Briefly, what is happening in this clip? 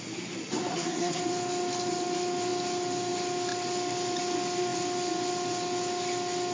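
Automatic tunnel car wash machinery running.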